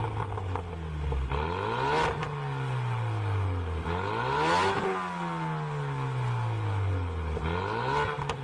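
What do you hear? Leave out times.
Ford Mustang 2.3 EcoBoost turbocharged four-cylinder revved in repeated short throttle blips through a Fi Exhaust valvetronic catback with a 200-cell sport cat downpipe, each rev rising sharply and falling back more slowly.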